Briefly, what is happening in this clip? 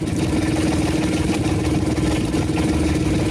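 Motorised outrigger fishing boat's engine running at a steady, unchanging speed: a loud, even drone with a strong constant hum.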